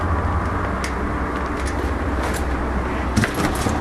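Handling noise of a handheld camera carried through an empty, debris-strewn room: a steady low rumble and hiss, with a few scattered sharp clicks and knocks, most of them near the end.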